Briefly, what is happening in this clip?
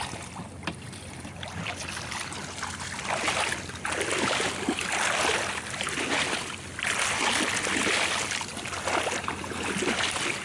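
Water sloshing and splashing around the legs of someone wading through shallow pond water while dragging a fishing net.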